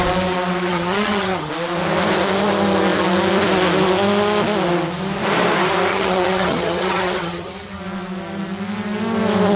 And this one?
drone DJI
DJI quadrotore drone flying with variations around the microphone.
Recorded with Schoeps MS, reduced to LR stereo
recorded on Sounddevice 633
France, 2021
DJI, drone, field-recording